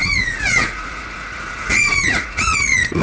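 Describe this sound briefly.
CB radio receiver audio between transmissions.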